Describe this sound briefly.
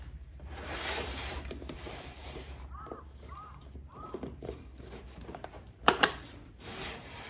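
Handling knocks and clinks from a vacuum flask.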